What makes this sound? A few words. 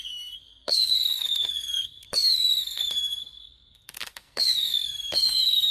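firework fountain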